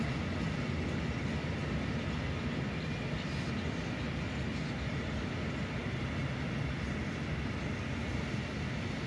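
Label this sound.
freight train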